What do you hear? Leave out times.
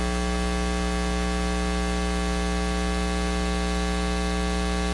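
Steady electrical mains hum in the audio feed: a constant low buzz with a stack of higher tones above it, unchanging throughout.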